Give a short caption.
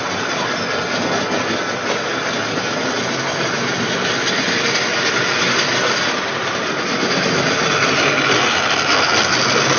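Tri-ang OO-gauge model trains running past on the layout track: a steady running noise from the coach wheels on the rails, with many small clicks.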